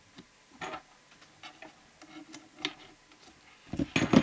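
Handling noise from multimeter test probes and leads being worked on a radio circuit board: scattered light clicks and taps, then a louder clattering rustle lasting about half a second near the end.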